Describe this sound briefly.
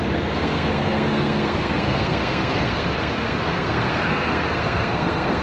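Diesel bus engine running as a school bus drives past close by.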